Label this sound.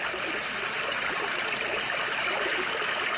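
sound machine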